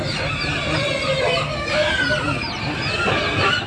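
Chickens clucking, with a quick run of short, high, falling chirps several times a second.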